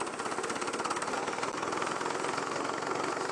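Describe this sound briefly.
Go-kart engine running hard as the kart is driven and drifted.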